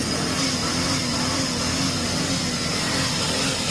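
Nissan off-road SUV engine held at high revs, its pitch wavering slightly, as the vehicle struggles stuck in deep mud.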